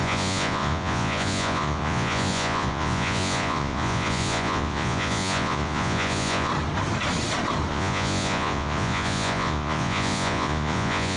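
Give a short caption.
ZBJ-NZZ middle-speed paper cup forming machine running.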